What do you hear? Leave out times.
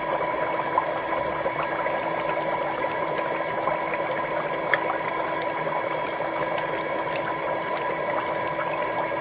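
Electric foot spa bath running: water bubbling steadily with a fine crackle of popping foam, over a steady motor hum.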